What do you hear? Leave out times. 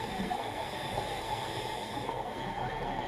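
Underwater scuba-diving sound.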